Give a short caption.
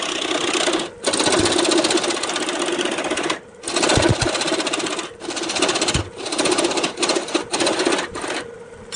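Wood lathe spinning a wooden blank while a turning tool cuts into it: a continuous shearing hiss of shavings peeling off over the lathe's steady hum. The cutting is broken by many short gaps where the tool lifts off the wood.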